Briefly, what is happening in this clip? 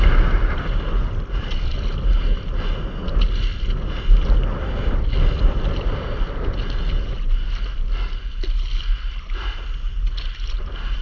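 Wind buffeting the microphone over the splash and lap of water as a stand-up paddleboard is paddled across the sea.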